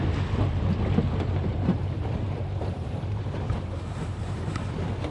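A small fishing boat's outboard motor running steadily with the boat under way, with wind buffeting the microphone and water rushing past the hull.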